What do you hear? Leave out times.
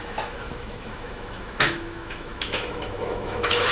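Dry kibble rattling and clicking against the plastic of a Catit Senses food maze as a cat works food out of it.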